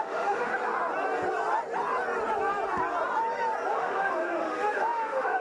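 A large crowd of men shouting and chanting together, many voices overlapping in a continuous din.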